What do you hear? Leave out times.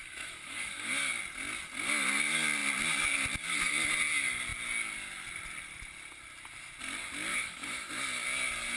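Suzuki RM-Z250 four-stroke single-cylinder motocross engine revving up and down again and again as the bike is ridden hard over a dirt track, with wind rushing over the handlebar-mounted microphone. A few sharp knocks cut through.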